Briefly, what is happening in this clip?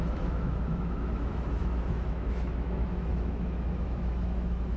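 Keio Sagamihara Line electric train running, heard from inside the carriage.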